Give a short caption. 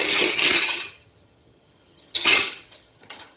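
Plastic Duplo blocks and marble-run pieces being handled and rummaged through.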